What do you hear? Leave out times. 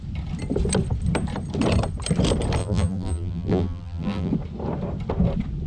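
Fishing reel being cranked and tackle handled aboard a kayak.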